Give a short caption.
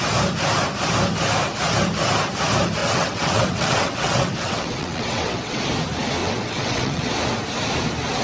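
Multi-blade gang saw cutting a marble block.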